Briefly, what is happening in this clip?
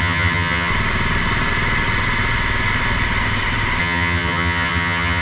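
Helicopter cabin noise in steady flight: a constant high whine over a rapid low beat from the main rotor.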